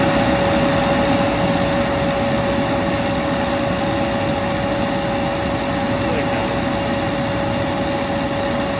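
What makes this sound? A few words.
blower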